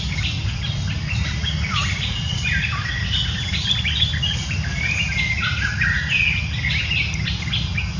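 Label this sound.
bird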